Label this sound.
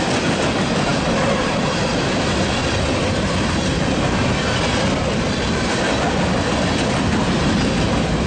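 freight train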